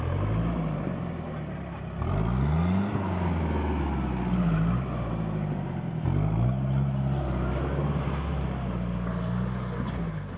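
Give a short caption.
Mahindra jeep engine revving up and down over and over as it claws through a deep muddy rut.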